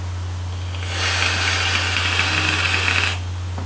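A long draw of about two seconds on a dual-coil rebuildable dripping atomizer (Tauren RDA) with honeycomb airflow: an even hiss of air and vapour that starts about a second in and stops sharply a little after three seconds, over a steady low hum.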